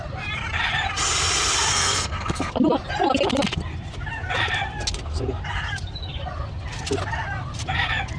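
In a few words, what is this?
chicken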